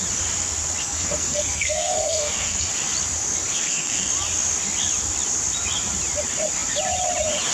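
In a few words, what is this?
goose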